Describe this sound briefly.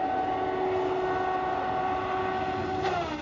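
Tigercat LX830D tracked feller buncher working, its FPT diesel engine and hydraulics running with a steady high-pitched whine.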